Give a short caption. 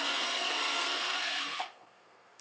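Power drill driving wood screws through a plywood back panel into a 2x2 wood frame.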